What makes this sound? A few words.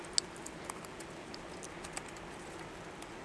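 piston ring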